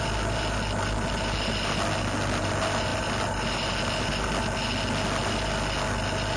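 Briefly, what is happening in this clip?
Motorcycle engine running steadily at highway cruising speed, with wind and road noise rushing past, heard from on board the moving bike.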